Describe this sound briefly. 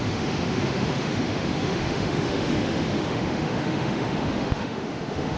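Ocean surf breaking and washing over the shore, a steady rush of waves.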